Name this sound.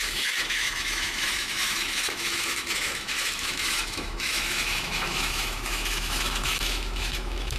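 wooden house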